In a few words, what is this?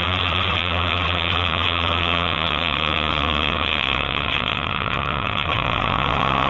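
motorcycle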